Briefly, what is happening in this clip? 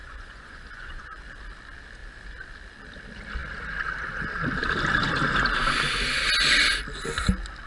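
Scuba diver breathing through an open-circuit demand regulator underwater.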